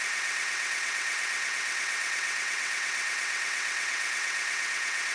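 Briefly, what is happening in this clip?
Loud, unchanging static noise with a steady high-pitched buzz running through it: signal noise from a blank stretch of the video transfer, with no picture or recorded sound.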